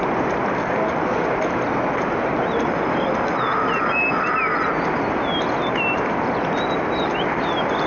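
Outdoor mountain ambience: a steady rushing noise, with small birds chirping repeatedly through the second half and a brief louder call about four seconds in.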